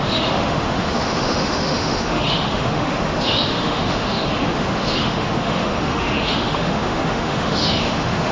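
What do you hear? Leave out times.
Brook babbling and rushing steadily over stones.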